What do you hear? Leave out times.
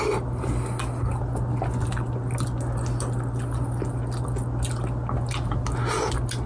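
A person chewing and eating curry rice: soft wet chewing with many small, irregular mouth clicks and smacks, over a steady low hum.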